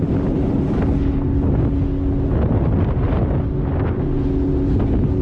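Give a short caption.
Sea-Doo FishPro Trophy jet ski engine running at low speed.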